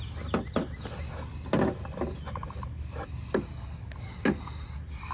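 Fingers working the plastic tether ring of a gas cap onto the tab of a fuel filler door, making a few sharp plastic clicks a second or two apart and light handling ticks between them, over a steady low hum.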